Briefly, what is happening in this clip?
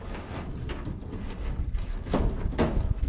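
Rough building stones being unloaded from a pickup truck bed.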